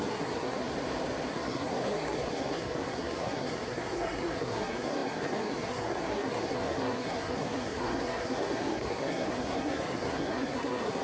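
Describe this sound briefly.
Rocket engine firing on a static test stand: a loud, steady roar of exhaust noise that holds at the same level without a break.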